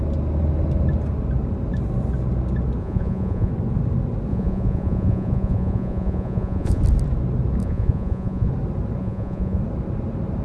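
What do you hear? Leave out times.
A car driving steadily through city traffic: a continuous low engine and road rumble heard from inside the cabin, with a few faint ticks.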